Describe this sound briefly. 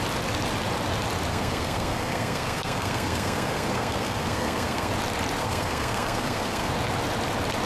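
Steady patter of icy rain falling on puddles and wet grass.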